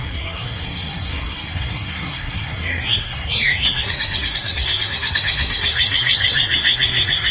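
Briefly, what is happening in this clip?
Backyard birds chirping and calling.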